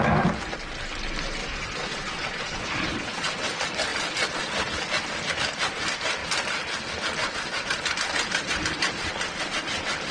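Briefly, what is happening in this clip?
Cream sauce with prawns simmering in a frying pan, with parmesan grated by hand over it.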